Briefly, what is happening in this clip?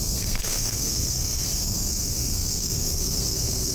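Steady high-pitched drone of a cicada chorus over a low rumble, broken by a few sharp clicks.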